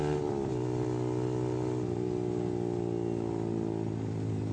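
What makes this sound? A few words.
motorcycle exhaust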